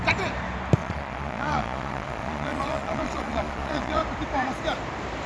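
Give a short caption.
Distant, indistinct voices calling and chattering.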